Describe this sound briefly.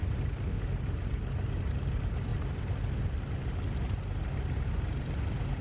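Engine of a grey Ferguson TE20 tractor running steadily as it pulls a plough through the stubble.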